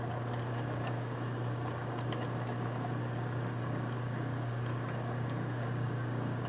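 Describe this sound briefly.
Small benchtop metal lathe running steadily at constant speed while a letter D twist drill in the tailstock chuck bores a hole in the spinning part: an even motor hum.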